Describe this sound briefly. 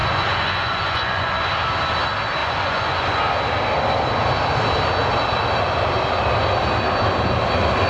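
Boeing 747-400's four jet engines running at taxi power as the airliner rolls slowly past.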